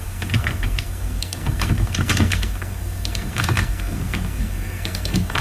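Typing on a computer keyboard: irregular runs of key clicks with short pauses between them, over a low steady hum.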